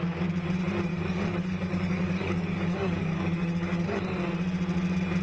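DJI Phantom quadcopter's motors and propellers, heard from the camera mounted on the drone: a loud, steady buzzing hum, its pitch wavering slightly a few times as the motors adjust speed.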